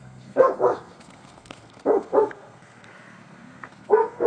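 Cardigan Welsh Corgi barking: three quick pairs of short barks, spaced about a second and a half apart.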